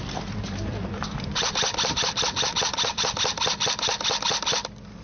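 Airsoft electric gun firing one long full-auto burst of about three seconds, a rapid rattle of roughly nine shots a second over the whir of the gearbox motor. It starts about a second in and cuts off suddenly near the end.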